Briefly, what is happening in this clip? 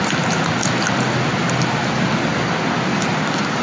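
Groundhog chewing soft banana.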